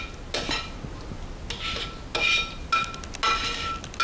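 Kitchen tongs scraping and clinking against a frying pan as cooked mushrooms are pushed out into a glass bowl: a string of scrapes and clinks, several of them ringing briefly.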